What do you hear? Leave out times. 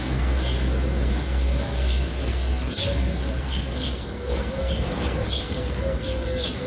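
Sparrows chirping at a feeder.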